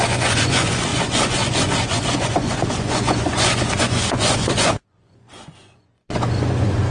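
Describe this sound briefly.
Steel wire brush scrubbing out the split joint of an old pine clapboard, cleaning it before gluing: rapid, irregular scratchy strokes of bristles on weathered wood.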